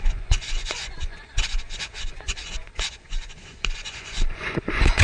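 Walking footsteps, about two a second, with clothing or a hand rubbing and scratching against the microphone; a louder burst of rubbing comes about four and a half seconds in.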